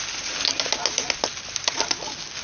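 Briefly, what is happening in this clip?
Small bird chirping.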